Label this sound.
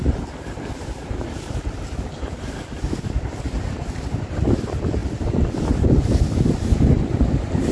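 wind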